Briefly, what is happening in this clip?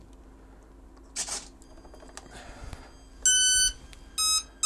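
Electric RC plane's speed controller sounding its power-up beeps through the motor as the battery is connected.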